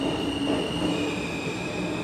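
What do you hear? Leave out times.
J subway train pulling out of the station and running past.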